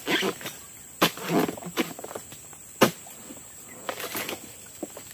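Palm-harvesting chisel (dodos) on a long pole striking the frond bases of an oil palm: several sharp chopping blows a second or two apart, with rustling of fronds and dry litter between them.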